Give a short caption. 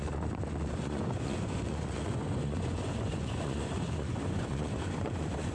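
Steady loud rumble of a vehicle riding along a road, its engine and road noise mixed with wind rushing over the microphone.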